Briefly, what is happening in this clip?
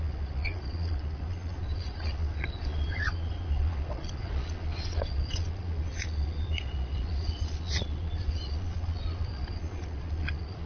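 Macaques tearing and chewing crisp cabbage leaves.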